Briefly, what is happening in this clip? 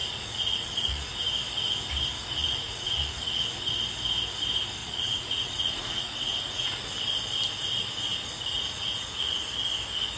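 Cricket chirping steadily: a rapid, even series of high-pitched chirps.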